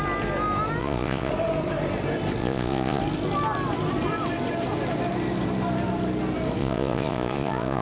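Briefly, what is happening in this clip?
Several heritage F2 stock car engines, Ford side-valve units, running at low speed and rising and falling in pitch as the cars roll slowly past, with the steady drone of more engines around them.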